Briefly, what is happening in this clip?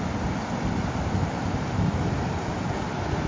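River rapids rushing steadily over rocks, a constant roar of white water.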